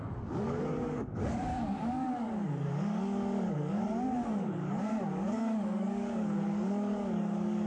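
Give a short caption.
FPV racing quadcopter's brushless motors and propellers whining, heard from the onboard camera, the pitch swinging up and down constantly with the throttle. It briefly drops away a few times, as the throttle is cut.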